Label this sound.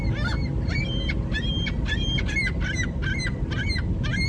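gull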